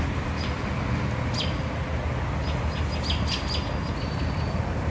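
Small birds chirping with short, high calls, several in a cluster from about one and a half seconds in, over a steady low outdoor rumble.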